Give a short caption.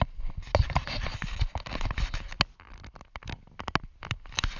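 Footsteps crunching and swishing through tall dry grass and weeds, with irregular sharp clicks and knocks from the handheld camera being jostled.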